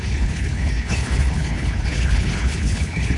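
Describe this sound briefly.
Empty coal hopper cars of a Norfolk Southern unit coal train rolling past.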